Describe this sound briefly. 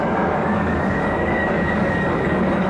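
Boeing 767-300 freighter on landing approach with gear down, passing low overhead: a steady, loud jet engine roar.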